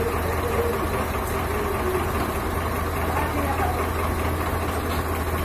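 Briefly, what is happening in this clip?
Diesel tractor engines, one of them a Swaraj 855, running steadily at low revs with no revving up. Faint voices early on.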